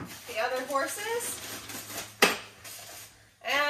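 Plastic feed pans knocking together as they are handled and lifted off a shelf, with one sharp knock about two and a half seconds in. A woman's voice speaks briefly about half a second in and again near the end.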